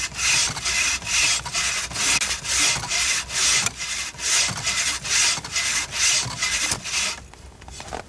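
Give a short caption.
A bow saw cutting a log.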